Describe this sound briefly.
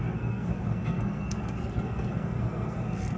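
Scattered sharp metallic clicks from a socket ratchet wrench turning the air-gap adjustment nuts on a motor's disc brake. Under them runs a steady low rumble with faint steady whine tones.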